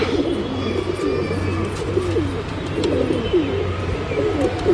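Domestic pigeons cooing: many short, low, throaty coos that overlap one after another throughout. A brief rush of noise comes near the start.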